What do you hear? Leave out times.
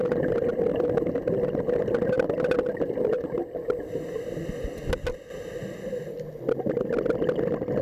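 Scuba regulator breathing heard underwater.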